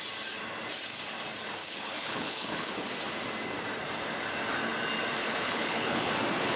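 Norfolk Southern double-stack intermodal freight cars rolling past close by: a steady, loud rush of steel wheels on rail.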